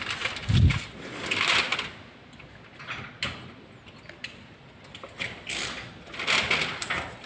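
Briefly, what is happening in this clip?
Hand work on window tint film against a glass pane: scattered sharp clicks, a couple of dull thumps and scraping swishes as the film is worked and trimmed at the edge.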